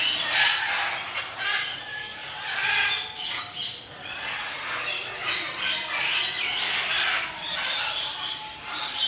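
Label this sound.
birds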